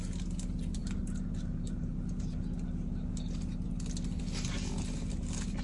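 Steady low hum in a car cabin, with soft chewing and small mouth clicks of someone eating.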